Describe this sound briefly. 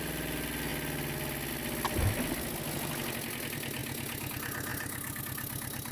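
Truck engine idling steadily.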